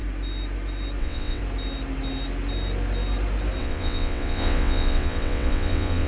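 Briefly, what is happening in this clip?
Telehandler diesel engine running under load, heard from inside the cab as it pushes grain up a heap, growing louder as it works.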